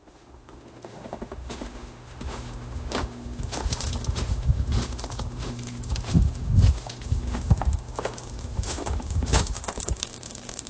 Soundscapes > Other
Winter Walk
Walk through rocks and snow to a dripping icicle and large transformer
winter, field-recording, ice